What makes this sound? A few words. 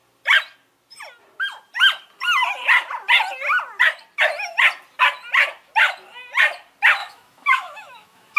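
puppy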